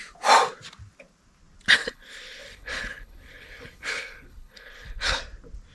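A person breathing hard in a string of short, quick breaths, with a single knock about one and a half seconds in.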